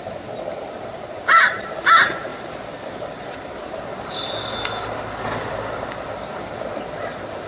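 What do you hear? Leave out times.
Wild birds calling.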